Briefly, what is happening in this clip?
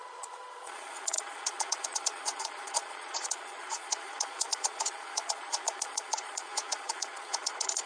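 Chef's knife chopping green leaves and garlic on a bamboo cutting board: quick, irregular knocks of the blade on the wood.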